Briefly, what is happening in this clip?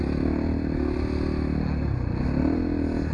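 Motocross dirt bike engine ridden hard, revving up and down through the gears, its pitch rising and falling repeatedly.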